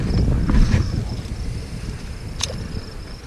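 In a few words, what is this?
wind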